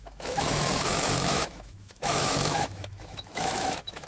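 Brother CS6000i computerized sewing machine stitching a straight seam through layered cotton fabric, running in three short bursts with brief stops between them.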